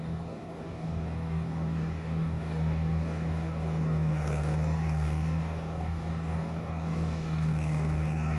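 Mahindra Arjun tractor's diesel engine running steadily as it pulls a heavily loaded trolley: a deep, even drone that swells slightly twice.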